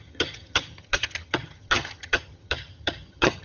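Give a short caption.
Hatchet chopping chips off a green tan oak handle blank held upright on a chopping block, roughing out the handle's shape.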